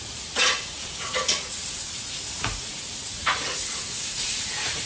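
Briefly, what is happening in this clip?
Lamb sizzling on an open portable barbecue grill: a steady hiss with scattered sharp metallic clicks and clacks as the meat is handled at the grill.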